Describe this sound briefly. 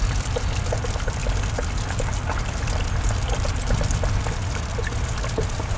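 Water trickling and pouring in a small pond, with scattered small drips and ticks over a low rumble.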